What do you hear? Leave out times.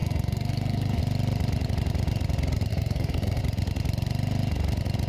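Garden tractor engine idling steadily.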